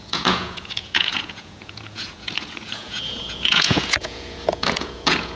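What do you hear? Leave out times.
Small plastic toy figures being handled and set down on a plastic toy house, making irregular light clicks and taps in scattered clusters.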